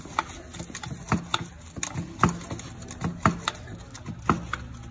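Steel combination wrench clinking against the downpipe flange nuts as it is fitted, turned and refitted: about a dozen sharp metal clicks, often in pairs, over a faint steady low hum.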